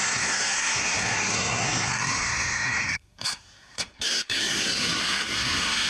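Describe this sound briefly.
Cruise missiles launching from a truck-mounted launcher, their rocket boosters giving a loud, dense roar.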